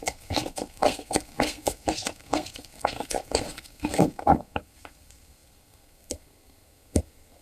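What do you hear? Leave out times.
A small flat screwdriver scraping and crunching against rusted, corrosion-crusted slotted screws on a corroded iron mount as they are worked loose.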